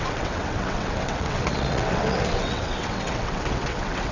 City garden in the rain
Sunday morning in the garden. The rain comes and goes, you can hear different birds, traffic passing and a plane flies over.
Olympus LS-5, internal mics, deadcat
aeroplane, ambience, birds, city, field-recording, garden, plane, rain, traffic